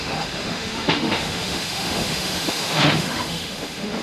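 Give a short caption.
Excursion train rolling behind steam locomotive No. 643: wheels clicking and clanking over the rail joints.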